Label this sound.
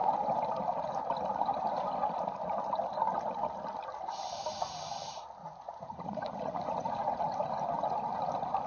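scuba regulator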